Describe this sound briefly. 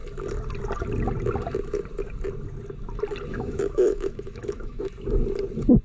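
Muffled underwater sound heard through a submerged camera: gurgling water movement over a low steady hum.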